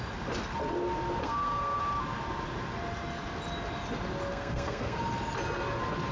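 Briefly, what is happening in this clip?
Passenger coaches rolling slowly over the yard points, their wheels giving short squeals at several different pitches.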